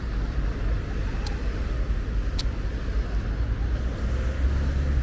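Street ambience of road traffic: a steady low rumble of cars that swells a little about four and a half seconds in, with two faint high clicks.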